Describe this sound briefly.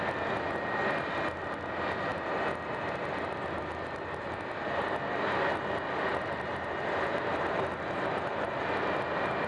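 Italo ETR 575 (Alstom AGV) high-speed train heard from inside the passenger car while running at high speed.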